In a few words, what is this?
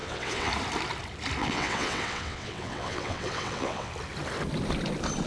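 waves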